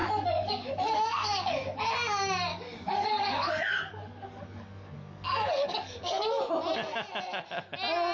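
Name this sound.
child laughter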